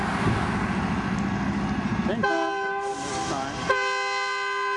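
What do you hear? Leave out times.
Freight locomotive's multi-note air horn sounding four blasts, long and short, as the train approaches a street grade crossing: the crossing warning. A low rumble of the moving train runs under the horn.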